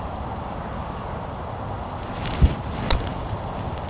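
A golf pitch shot: a faint swish and a soft low thud about two and a half seconds in, then one sharp click of the clubface striking the ball just after three seconds in.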